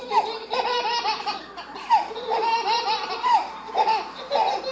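Baby boys belly-laughing: runs of short, high-pitched laughs, one right after another.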